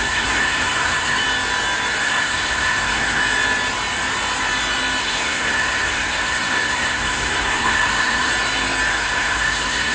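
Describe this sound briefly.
FLEX electric polisher running steadily with a foam pad on a stainless steel body panel, giving an even, high-pitched whine.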